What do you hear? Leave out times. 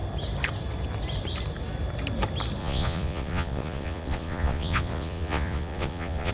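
Eating by hand: chewing and mouth smacks, with scattered soft clicks of fingers picking food from steel plates.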